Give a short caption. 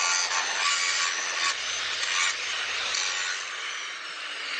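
Handheld electric angle grinder running and grinding: a harsh grinding noise over a steady high whine, rising and falling as the disc bites.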